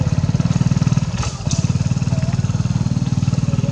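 A small engine idling steadily, a fast even low putter. A few faint short squeaks sound above it, and there is one sharp click about one and a half seconds in.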